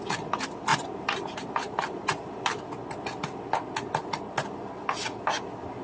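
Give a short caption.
Kitchen knife mincing a small red onion on a bamboo cutting board.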